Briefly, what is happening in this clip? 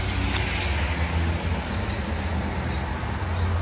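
A low, uneven rumble of outdoor background noise.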